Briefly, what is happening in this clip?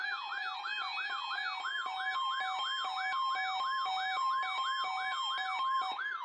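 Weather alert radios sounding their alert for an EAS Required Weekly Test.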